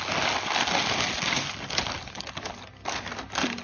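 Clear plastic bags of 50p coins crinkling, with coins clinking inside, as the bags are handled and tipped out. The rustling is dense for the first two and a half seconds, then turns to a few scattered clicks.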